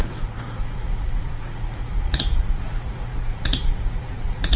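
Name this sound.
computer mouse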